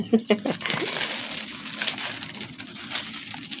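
The plastic film over a diamond painting canvas crinkling and rustling as the canvas is handled and lifted, with small crackles, fading toward the end.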